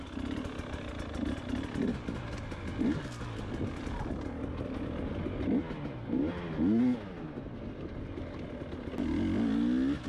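Dirt bike engine being ridden off, heard from on the bike, its pitch rising and falling with the throttle in quick rev blips partway through, then holding a stronger, steadier note near the end.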